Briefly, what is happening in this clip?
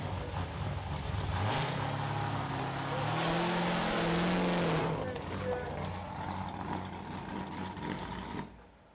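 Off-road race truck engine running at low speed, with the throttle blipped so the revs rise and fall several times.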